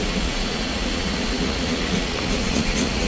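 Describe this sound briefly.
Pencil sketching on toned paper: faint scratchy strokes, short lines laid down in small clusters.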